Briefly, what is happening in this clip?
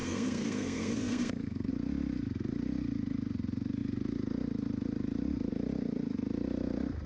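Dirt bike engines revving up and easing off as the bikes ride a forest trail, the pitch rising and falling with the throttle. The sound changes abruptly several times as one riding clip cuts to the next.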